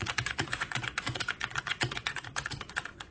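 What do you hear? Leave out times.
Unmodded Royal Kludge RK837 mechanical keyboard with Huano red switches.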